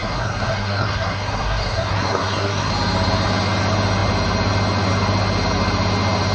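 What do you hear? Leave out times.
Tricity Bendix front-loading washing machine in its final spin at about 1000 rpm with an unbalanced load: a steady motor-and-drum hum with a slow, regular throb.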